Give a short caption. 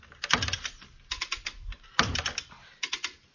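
A string of irregular sharp knocks and clicks.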